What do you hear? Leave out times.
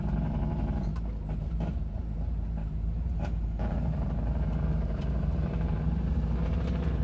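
Vehicle engine running under way, heard from inside the cab, with many short rattles and knocks from driving over a rough gravel road.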